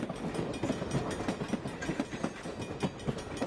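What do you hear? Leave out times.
Passenger coaches rolling past over jointed track, wheels clicking and rumbling, while a grade-crossing bell rings in rapid, even strokes.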